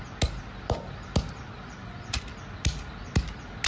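Neem-wood pestle pounding chopped chibbar (kachri) in a clay kunda mortar: a steady run of thuds, about two a second, with a brief lighter stroke in the middle as the fruit is crushed into chutney.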